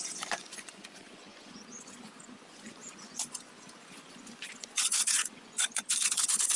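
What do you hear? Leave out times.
Mason's trowel scraping mortar and knocking on concrete bricks and a mortar pan: scattered clicks and taps.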